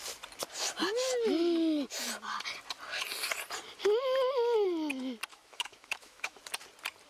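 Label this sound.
eating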